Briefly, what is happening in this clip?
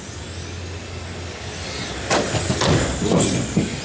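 Electric 1/10-scale radio-controlled USGT touring cars running on an indoor carpet track, their motors giving faint rising and falling whines over a steady low hum.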